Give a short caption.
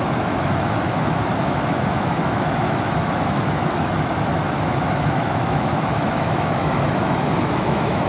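TEPO-AUTO TP-1201-1 tunnel car wash machine running, its swinging curtain of cloth strips brushing over a car: a loud, steady mechanical noise that holds even throughout.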